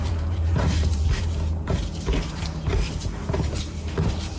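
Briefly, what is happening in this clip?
Small knocks, taps and squishing of kitchen prep: hands working raw beef mince on a wooden cutting board and setting a seasoning bottle down, over a low hum.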